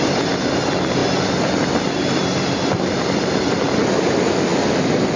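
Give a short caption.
Motorboat under way: a steady engine drone mixed with water rushing past the hull and wind buffeting the microphone.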